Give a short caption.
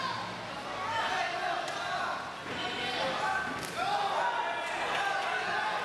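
Spectators and cornermen shouting and calling out throughout a kickboxing bout, with occasional sharp thuds.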